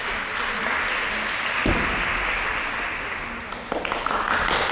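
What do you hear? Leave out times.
A few people clapping in a gym hall.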